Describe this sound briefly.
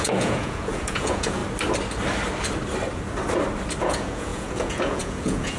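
Hull planking work on a wooden boat: scattered knocks, taps and clatter on wood.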